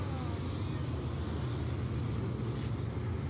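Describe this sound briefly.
A pack of USRA limited modified dirt-track race cars running at speed, their V8 engines droning together loudly, with revs rising and falling as cars go past.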